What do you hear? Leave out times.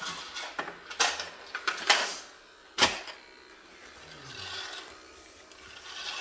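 Plastic toy upright vacuum cleaner pushed and bumped about: rattling and scraping.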